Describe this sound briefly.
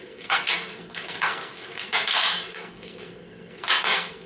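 White plastic bag wrapping crinkling and rustling in irregular crackly bursts as it is pulled and handled.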